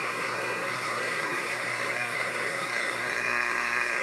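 Electric spot-cleaning gun spraying cleaning fluid onto an ink misprint on a shirt: a loud, steady buzz that cuts off suddenly near the end, leaving a lower hum underneath.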